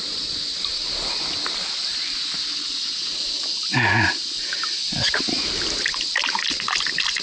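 Hands splashing and sloshing in shallow creek water, with many quick splashes and drips from about five seconds in. About four seconds in there is one short, loud exclamation from a person.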